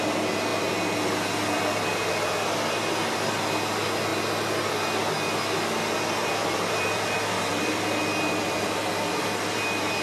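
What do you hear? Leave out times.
Kirby G3 upright vacuum running steadily with its buffing head fitted, buffing wax off a laminate floor. A steady high whine sits over the motor noise.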